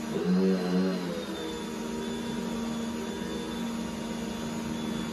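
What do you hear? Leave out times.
Pioneer P1 electric pressure washer running steadily, its motor and pump whining under the hiss of the high-pressure water jet.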